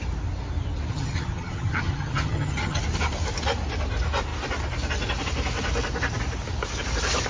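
Dog panting in short breaths.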